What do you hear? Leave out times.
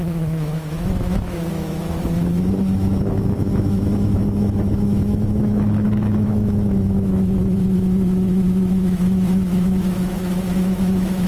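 Blade 350 QX quadcopter's brushless motors and propellers humming steadily in flight, recorded by its onboard camera, with wind rushing over the microphone.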